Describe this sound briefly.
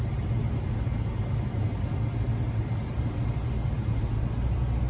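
Car driving on a town street, heard from inside the cabin: a steady low rumble of engine and road noise.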